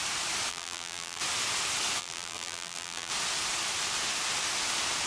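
A steady, even, high hiss that stays at one level throughout, with no other sound.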